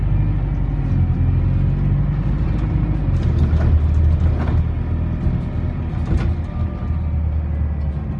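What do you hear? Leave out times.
Alexander Dennis Enviro400 double-decker bus heard from inside the upper deck while driving: a steady low engine and drivetrain drone that steps up and down in pitch as the bus changes speed. Body rattles run under it.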